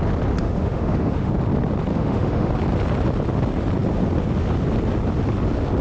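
Heavy wind buffeting an externally mounted action camera's microphone as a 4WD drives at road speed, with steady vehicle and road noise underneath.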